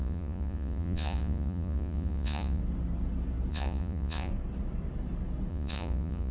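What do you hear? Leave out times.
Steady low drone of a Konecranes ship-to-shore container crane's machinery, heard inside the operator's cab while the hoist lowers the spreader.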